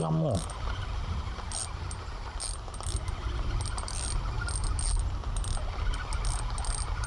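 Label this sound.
fishing reel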